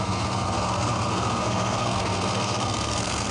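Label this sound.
tractor engine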